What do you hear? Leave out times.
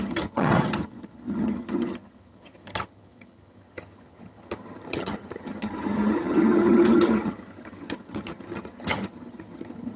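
Irregular sharp clicks of the metal needles on a Passap knitting machine's needle bed, as stitches are transferred by hand with a plastic tool.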